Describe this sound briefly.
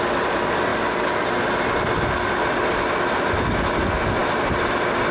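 Cessna Citation XLS business jet on final approach, its twin Pratt & Whitney PW545B turbofans running as a steady rush of engine noise that grows slightly louder as it nears.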